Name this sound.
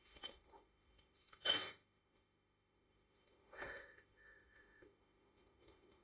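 wrench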